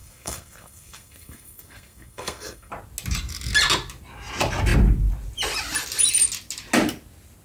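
A wooden interior door being opened by its metal lever handle: the handle and latch rattle and click about halfway through, a low thud follows as the door is pulled, then a short high squeak as it swings open and a final click.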